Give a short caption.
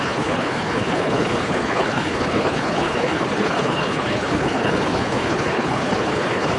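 Steady rushing noise, even and unchanging.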